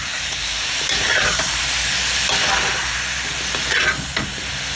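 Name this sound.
stir-frying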